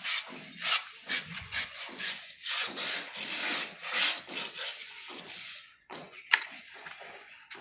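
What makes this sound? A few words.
plastering trowel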